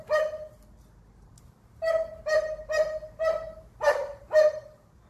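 Eight short, high-pitched animal calls: two close together near the start, then, after a pause of about a second, six more in quick succession.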